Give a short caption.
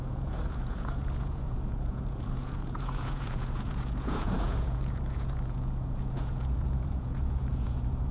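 Steady low hum of an open refrigerated display case in a store.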